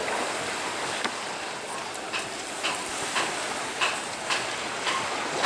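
A knife cutting and trimming raw conch meat on a wooden table: from about a second in, sharp knocks and clicks come about twice a second, over a steady wash of wind and surf noise.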